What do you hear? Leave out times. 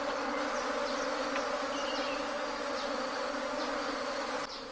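A swarm of honey bees buzzing steadily and densely.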